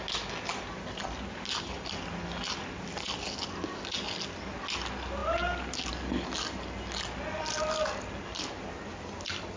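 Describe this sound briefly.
Close-up eating: biting and chewing raw green chilli and handfuls of rice and curry.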